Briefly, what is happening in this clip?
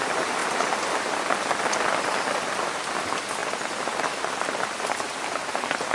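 A steady hiss of pattering noise like rain.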